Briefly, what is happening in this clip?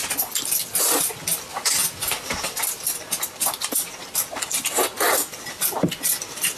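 Close-miked eating sounds of a person eating noodle soup: a string of irregular short slurps and chewing smacks.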